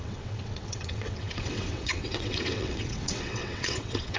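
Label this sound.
chewing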